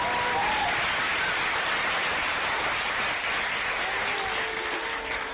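Audience applauding, with a few voices calling out over the clapping, dying down near the end.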